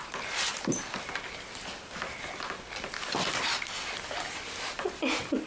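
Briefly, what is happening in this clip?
German shepherd licking inside a coonhound–mastiff mix's mouth: a run of wet smacking and slurping clicks.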